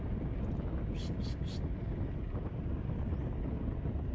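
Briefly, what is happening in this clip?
Heavy wind buffeting the microphone of an action camera carried on a moving BMX bike, a steady loud rumble.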